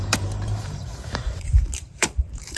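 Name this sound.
tool strikes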